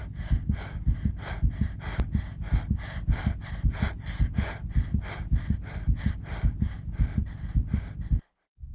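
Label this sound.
thumping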